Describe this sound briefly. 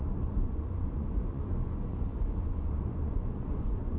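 Steady road and engine noise inside a car cruising at about 40 mph, a continuous low rumble with no distinct events.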